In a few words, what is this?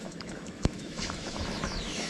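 clicks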